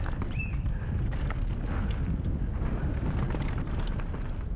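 Heavy wind noise on a helmet-mounted camera's microphone as a downhill mountain bike descends a dirt track at speed, with steady rumble and many short clicks and knocks as the bike rattles over the rough ground.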